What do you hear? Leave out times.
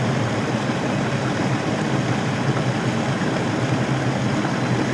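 Small creek waterfall, water spilling steadily over rocks in an even, unbroken rush.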